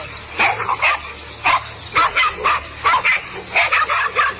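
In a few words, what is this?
dog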